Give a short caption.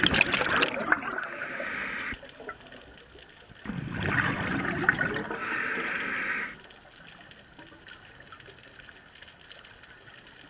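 Scuba diver's regulator heard underwater.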